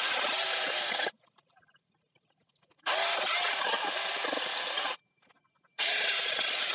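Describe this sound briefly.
IBELL angle grinder fitted with a chainsaw attachment, cutting through a log.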